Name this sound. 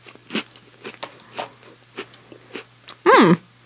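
chewing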